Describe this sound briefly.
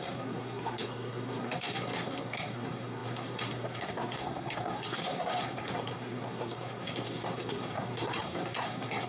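A dog working a plastic slow-feeder bowl with its snout, nudging the turning lid to reach the kibble: irregular clicks, knocks and rattles of plastic on the bowl and floor, over a steady low hum.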